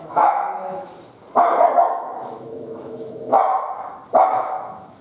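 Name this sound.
dog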